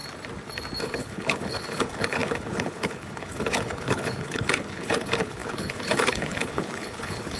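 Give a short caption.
A Sacco dog cart rolling along a sandy dirt road behind a trotting dog: continuous rattling and clicking from the cart's frame and wheels, with a quick rhythm of clip-clop-like footfalls and a faint regular high tick.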